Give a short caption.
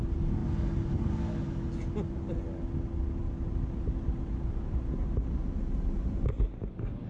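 Car running slowly along a road, a steady low hum and rumble with wind buffeting the microphone.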